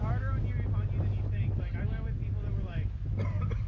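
Outboard motor of an inflatable boat running steadily, a constant low hum, with people's voices over it.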